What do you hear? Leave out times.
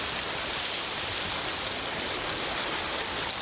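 Steady rushing of wind and water aboard a racing sailboat under way: an even hiss with no breaks or pitched sounds.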